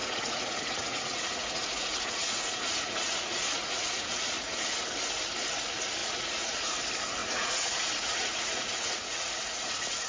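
Blended tomato and pepper mix sizzling in hot oil and fried tomato purée as it is poured into the pot and stirred in with a wooden spoon, the sizzle swelling briefly about seven and a half seconds in.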